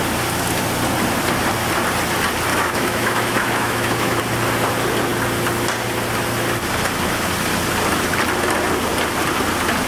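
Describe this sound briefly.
Rotating-drum oyster washer running: heavy water sprays pour over oysters tumbling in a turning mesh drum, making a loud, steady rush of water.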